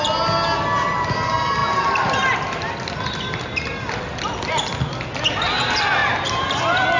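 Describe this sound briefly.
Volleyball rally on an indoor court: players calling and shouting to each other, with several sharp smacks of the ball being played.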